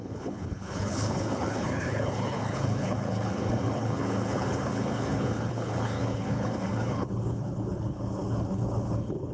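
Mercury outboard motor running steadily at speed while towing, with the rush of its wake and wind buffeting the microphone.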